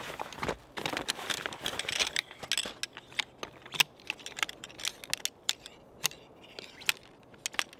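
Camping gear being handled and unpacked: dense rustling for the first few seconds, then a string of scattered sharp clicks and clinks.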